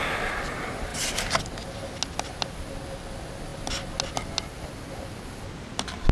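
Handling noise close to the microphone: faint rustling with scattered light clicks and taps. Near the end come two sharp, loud clicks in quick succession.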